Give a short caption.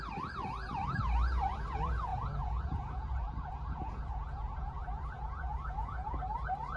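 Ambulance siren sounding a fast up-and-down yelp.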